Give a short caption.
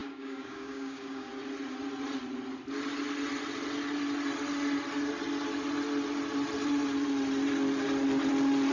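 Union Pacific 4014 'Big Boy' steam locomotive's whistle blowing long, steady blasts with short breaks between them, growing louder as the engine approaches.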